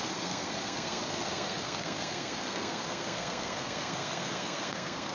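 Hot spring water welling up from under stones and running over rocks in a shallow stream: a steady, even rush of water.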